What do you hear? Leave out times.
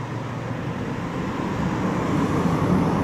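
TER passenger train of Corail reversible coaches with a BB 22200-class electric locomotive running along the line and drawing near.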